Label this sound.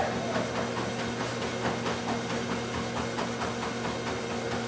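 dogs, treadmill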